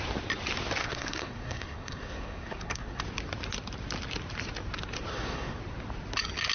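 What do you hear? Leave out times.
A small plastic bag crinkling and rustling as it is handled.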